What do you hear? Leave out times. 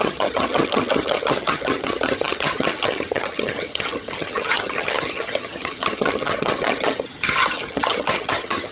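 A spatula stirring and beating a thick, icing-like paste of white henna, soap chips and hydrogen peroxide in a bowl.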